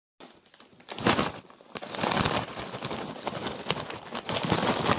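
Plastic crisp packet crinkling loudly as it is shaken and handled close to the microphone, starting about half a second in.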